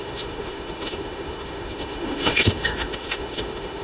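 Light clicks and small snips of craft tools being handled on a cutting mat, with one sharper knock about two and a half seconds in.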